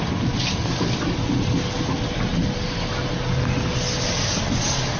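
Steady rumble of a 1980s diesel train running along the rails, heard from the rear cab, with wind on the microphone. A brief high hiss comes about three and a half seconds in.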